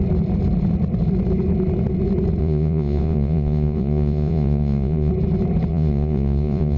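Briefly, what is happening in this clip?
Steady, loud rumble of wind buffeting the microphone of an action camera mounted low on a moving mountain bike, mixed with tyre noise on asphalt.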